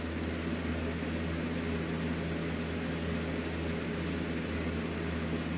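Steady low mechanical hum with a few faint steady tones above it, unchanging throughout: room background noise from a running appliance.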